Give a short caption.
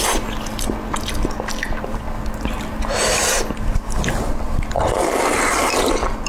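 A person slurping and chewing sliced beef and enoki mushrooms in chili broth, close to the microphone. There are about five long wet slurps, with short clicks of chewing and chopsticks between them.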